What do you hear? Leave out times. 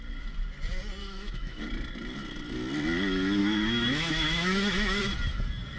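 Dirt bike engine revving hard as it is ridden around a motocross track, heard from on board.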